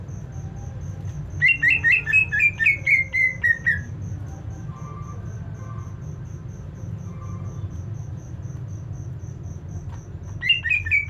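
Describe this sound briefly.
Caged male cucak ijo (green leafbird) giving its agitated 'ngentrok' call.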